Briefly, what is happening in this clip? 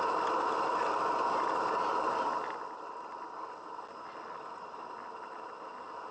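A Roundhouse Engineering 'Karen' 16 mm live-steam locomotive standing in steam, hissing steadily.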